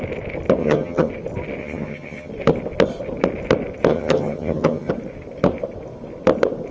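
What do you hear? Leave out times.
Fireworks salute: aerial shells bursting in a fast, irregular run of sharp bangs, thicker in some stretches than others.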